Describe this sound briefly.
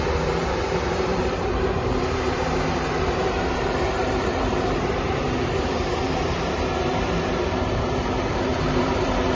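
Large coach bus's engine running steadily at low speed as the bus reverses slowly.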